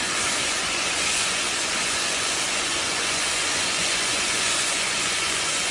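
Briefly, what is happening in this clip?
Steam locomotive letting off steam: a loud, steady hiss with no chuffing beat.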